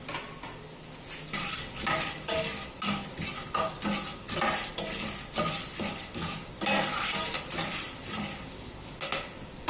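Metal spoon stirring unpopped corn kernels in hot oil in a small stainless steel pot. The spoon scrapes and clinks irregularly against the pot and kernels.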